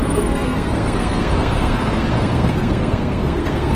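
Steady low rumble of road traffic, an even background noise with no distinct events.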